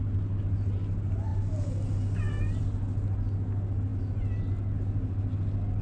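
Newborn kittens mewing: a few short, high-pitched calls over a steady low hum.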